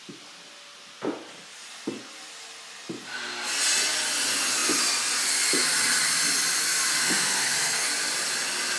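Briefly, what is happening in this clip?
Building-site noise: a power tool starts abruptly and runs with a steady whirr, while a dozen or so sharp knocks come at irregular intervals.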